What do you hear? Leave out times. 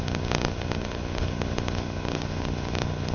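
Steady electrical hum under a constant hiss.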